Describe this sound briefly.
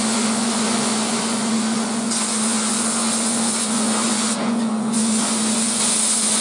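Steel being arc-welded with a gas-shielded wire-feed (MIG) welder: a continuous crackling hiss from the arc that stops and restarts between runs, over a steady hum.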